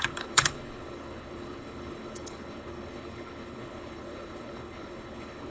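Keystrokes on a computer keyboard: a quick run of sharp clacks in the first second and one more about two and a half seconds in, over a steady low hum.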